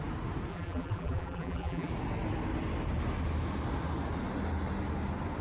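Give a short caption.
Street ambience of road traffic: a steady wash of passing vehicles.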